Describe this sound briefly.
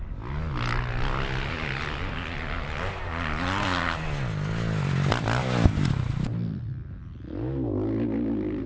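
Dirt bike engine being ridden, its pitch rising and falling again and again as the throttle opens and closes.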